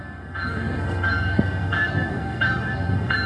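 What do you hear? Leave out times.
Exo commuter train's diesel locomotive running at the platform.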